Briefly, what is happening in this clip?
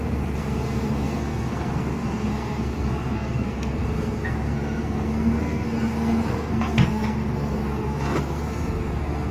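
Caterpillar 320 hydraulic excavator's diesel engine running steadily under load as it digs, with a few short sharp knocks from the bucket and linkage.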